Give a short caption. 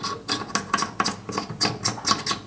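Clicks and scraping as a small monitor is fitted into the clamp of a metal-and-plastic suction-cup mount's articulating arm and adjusted.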